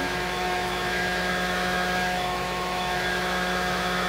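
Small battery-powered handheld fan running: a steady electric motor hum with a whine.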